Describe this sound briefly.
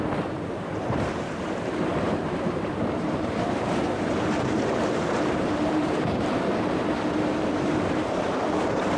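Powerboat engines droning at a steady pitch, with waves breaking and wind buffeting the microphone.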